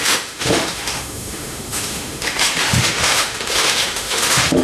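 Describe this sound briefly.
Food prep at a kitchen counter: gloved hands crinkling and rustling something, with sharp knocks and clatters on a cutting board.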